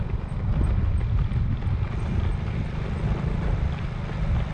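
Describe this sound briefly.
Footfalls of a lead pack of marathon runners, running shoes striking the asphalt in a quick, continuous patter over a steady low rumble.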